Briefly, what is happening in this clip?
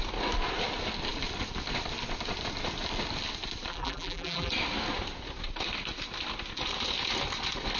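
Plastic pet-food bags crinkling and rustling as they are handled, a dense run of crackles and small clicks.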